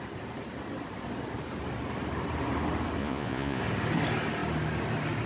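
Low, steady motor rumble that grows louder throughout.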